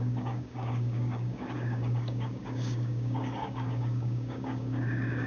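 Pen writing on lined notebook paper: faint scratching strokes over a low steady hum.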